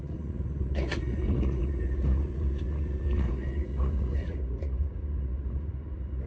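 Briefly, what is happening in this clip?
A car's engine and road noise heard from inside the cabin.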